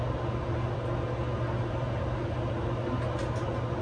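Steady electric fan hum and hiss, constant throughout, with a few light clicks a little past three seconds in.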